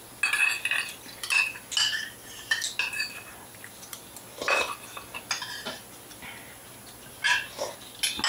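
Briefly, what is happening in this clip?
Metal spoons and chopsticks clinking and scraping against small stainless-steel bowls and dishes while eating: faint, irregular light taps, some with a short metallic ring.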